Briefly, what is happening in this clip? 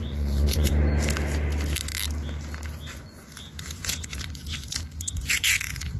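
Plastic sheet crinkling and crackling in irregular short snaps as it is wrapped around a branch and bound with tape pulled off a roll.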